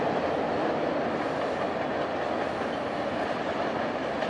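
Freight cars of a Norfolk Southern mixed freight train, tank cars among them, rolling over a steel girder railroad bridge: a steady rumble of steel wheels on rail.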